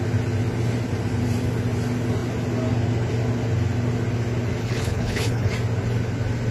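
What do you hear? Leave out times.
Steady low mechanical hum with a few faint ticks.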